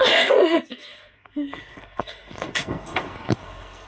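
A person coughs loudly once near the start. A few sharp clicks and knocks follow in the second half, as items are handled on the kitchen counter.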